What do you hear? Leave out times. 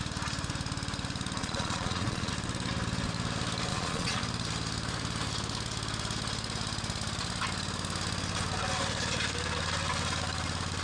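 Small engine of a homemade screw-drive vehicle running under load as the machine drives and turns, with scattered crackles over the drone.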